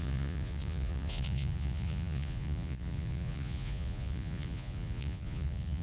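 Hands twisting dry plant-fibre cord, with a few faint crackles about one and a half seconds in, over quiet outdoor ambience with two short high chirps a couple of seconds apart.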